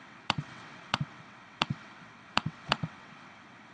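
Sharp, separate computer mouse clicks, about five spaced unevenly at roughly half-second to one-second gaps, with a few fainter clicks between.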